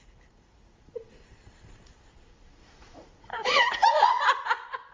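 A woman laughing in a high-pitched burst that starts about three and a half seconds in, after a quiet stretch.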